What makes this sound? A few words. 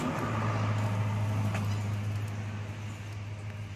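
engine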